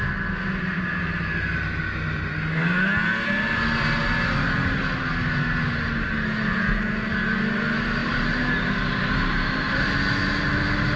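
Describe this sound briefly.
Snowmobile engine running under throttle as the sled crosses the snow.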